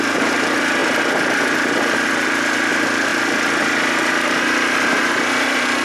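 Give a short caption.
Yamaha Kodiak 400 ATV's single-cylinder four-stroke engine running steadily under way.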